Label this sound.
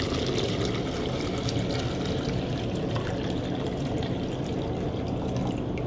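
water pouring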